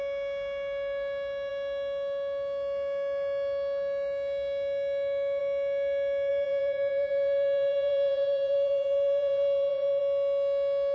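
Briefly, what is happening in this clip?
Outdoor tornado warning siren giving its steady alert wail on one unchanging pitch.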